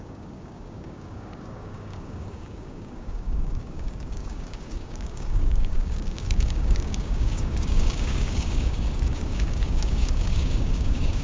Berlin: Vermessungspunkt Maybachufer / Bürknerstraße - Klangvermessung Kreuzkölln ::: 31.01.2012 ::: 02:30